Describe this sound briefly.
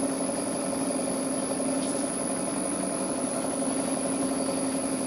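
Small live-steam model engines running steadily under steam, a continuous mechanical running sound with a faint high whistle over it, the engine having settled to smooth running after clearing the water from its cylinder.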